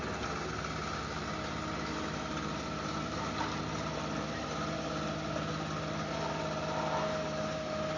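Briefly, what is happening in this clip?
A small motor running steadily, a constant engine-like drone with a steady whine over it.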